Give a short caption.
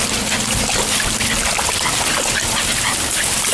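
Puppies whimpering faintly over a steady rush of wind noise on the microphone.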